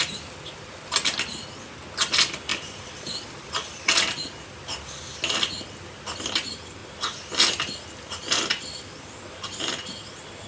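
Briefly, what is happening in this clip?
Small live-steam table engine, a Stuart Models James Coombes, being turned over by hand under steam before it runs on its own.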